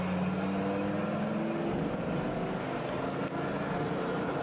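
Dodge Ram 2500's V10 gas engine heard from inside the cab, pulling away under acceleration. Its note rises over the first two seconds, then settles, over steady road and wind noise.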